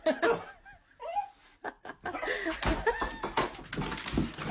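People laughing, with a couple of dull thumps in the second half.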